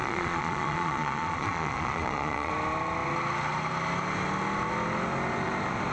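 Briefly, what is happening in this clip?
Sport motorcycle engine heard from an onboard camera under heavy wind noise.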